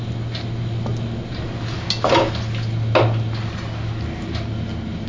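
A spoon spreading egg masala over rice in a pot, with soft scraping and two sharp knocks against the pot about two and three seconds in. A steady low hum runs underneath.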